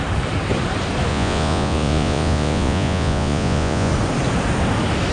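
Ocean surf breaking on the beach: a steady rush of waves washing in.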